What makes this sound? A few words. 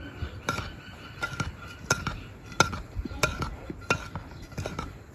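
spoon and bowl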